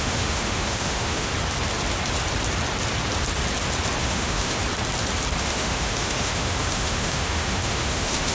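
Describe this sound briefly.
Steady rain falling.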